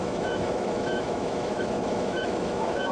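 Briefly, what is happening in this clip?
Noodle-making machinery running steadily in a factory.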